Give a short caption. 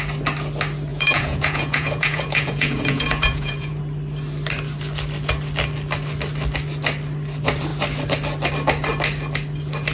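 Knife slicing through a baked semolina cake in a glass dish: many small scrapes and ticks as the blade cuts and touches the glass.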